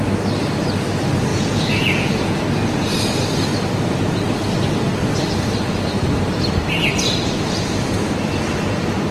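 Spatula stirring fish in thick masala in a karahi on a gas stove: a steady low hiss of cooking with a few short, high scraping sounds against the pan.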